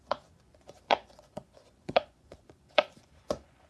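Silicone push-bubbles of a glow-in-the-dark 3D pop-it ball being pressed in, giving about seven sharp pops at an uneven pace.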